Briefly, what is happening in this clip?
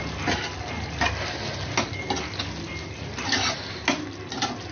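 A spoon stirring cauliflower curry in a frying pan, with irregular scrapes and knocks against the pan over a steady low sizzle of frying. It is the salt being mixed through as it is adjusted.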